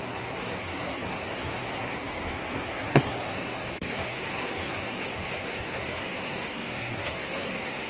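Steady rushing of a flowing river over rocks, with a single sharp click about three seconds in.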